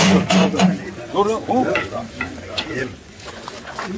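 Granulated sugar scooped from a sack with a metal bowl and poured out, a loud gritty hiss of grains in the first second, followed by men's voices.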